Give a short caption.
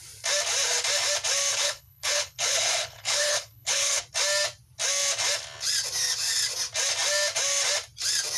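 Standard RC hobby servos in a model plane's fuselage, an Airtronics 94102 and a Tower Hobbies TS-53, whirring in quick, irregular bursts with short pauses as they are swung back and forth. Powered from a single-cell 3.7 V LiPo, they keep moving with no sign of weakness.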